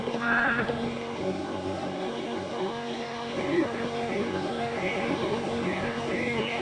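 Rural outdoor ambience with small birds chirping from about three seconds in. In the first second a repeated rising-and-falling call sounds, and a faint low hum runs through the middle.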